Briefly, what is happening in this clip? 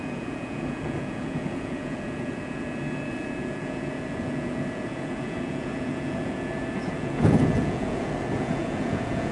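Hankyu 7000 series electric train car 7621 running, heard inside the car over the bogie. Its DC traction motors and gearing whine, and the pitch rises slowly as the train gains speed, over steady rolling noise.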